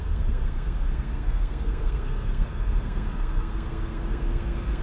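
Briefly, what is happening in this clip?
The Porsche 997 Carrera S's 3.8-litre flat-six, heard from inside the cabin while driving.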